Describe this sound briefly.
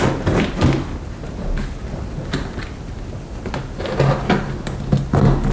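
Utility knife cutting packing tape and plastic straps on a large cardboard box: scraping, slicing and rustling against the cardboard.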